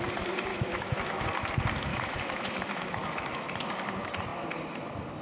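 Audience applauding, a dense patter of claps that thins out toward the end, with one dull thump about one and a half seconds in.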